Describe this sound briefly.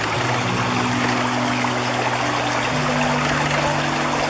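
Shallow rocky river running in riffles over boulders: a steady rushing babble of water.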